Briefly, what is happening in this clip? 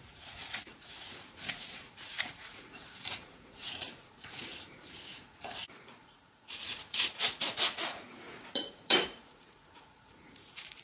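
A metal fork creaming butter and sugar in a glass bowl: irregular scrapes and clicks of the tines against the glass. Late on comes a louder clink that rings briefly.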